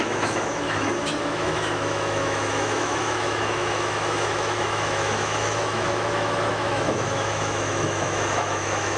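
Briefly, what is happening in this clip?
Cat 245B excavator working broken rock: a steady heavy diesel drone with a thin high whine over it, and frequent irregular clatter and knocks of rock.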